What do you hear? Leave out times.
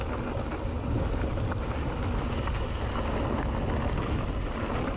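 Wind buffeting the microphone of a camera on a mountain bike, mixed with the rattle of the bike rolling fast over a dirt trail.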